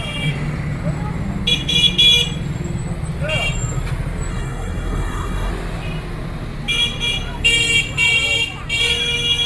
Hongkou District, Shanghai - walking in the Street
Walking along the street, The crowd and the sound of the store, Traffic Sound, Zoom H6+ Soundman OKM II
23 November, 12:16